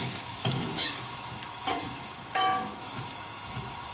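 Wooden spoon stirring diced chorizo, shallots and garlic in a non-stick frying pan: a soft, steady sizzle, slight as the pan is just heating up and the chorizo starts to release its oil, broken by scrapes and knocks of the spoon on the pan about once a second.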